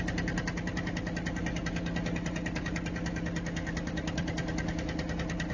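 A boat engine running steadily at close range, with an even, rapid pulsing beat.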